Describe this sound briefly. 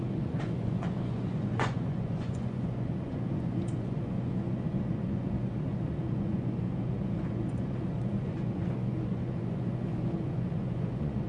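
Steady low mechanical hum of operating-room machinery or ventilation.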